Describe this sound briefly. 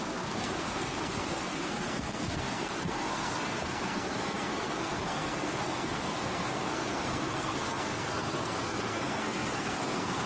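Flash-flood debris flow of muddy water, branches and logs rushing down a desert wash: a steady, dense rush of churning water.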